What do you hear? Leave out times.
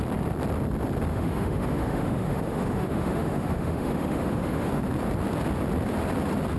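Dirt bike engine running steadily while riding a forest trail, heavily mixed with wind buffeting on the camera microphone.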